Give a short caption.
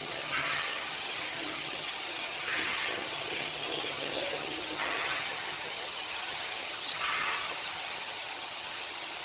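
Victorian Railways R-class 4-6-4 steam locomotive R766 moving slowly.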